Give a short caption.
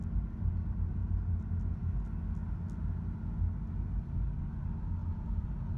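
Steady low rumble of a car's tyre and engine noise while cruising on a paved road, heard from inside the cabin.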